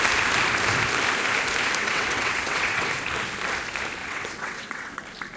220625-08 FR Applause
Applause in a medium sized theatre / concert hall (8th file).
Sample extracted from the video of the last biennial show held by the school in which my daughter is learning ballet.
Fade in/out applied in Audacity.